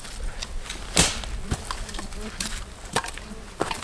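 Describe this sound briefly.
Firewood being gathered and handled: dry sticks snapping and cracking, footsteps on dry leaf litter, and pieces of split wood set down.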